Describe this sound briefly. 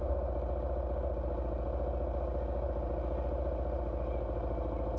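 Single-cylinder racing motorcycle engine idling steadily.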